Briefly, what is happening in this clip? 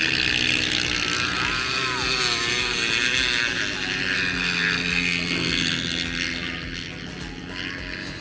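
Several racing dirt bike engines revving hard as the bikes race across the ice.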